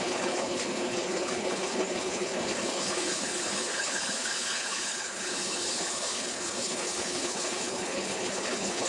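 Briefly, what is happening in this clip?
Bandsaw switched on.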